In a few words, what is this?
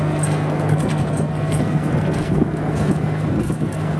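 engine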